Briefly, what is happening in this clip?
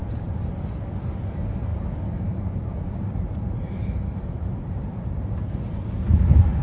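Steady low road rumble inside a moving car's cabin.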